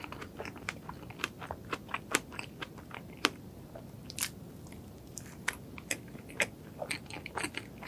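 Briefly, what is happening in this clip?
Close-miked eating: biting into and chewing a cream-filled pastry with a golden crust.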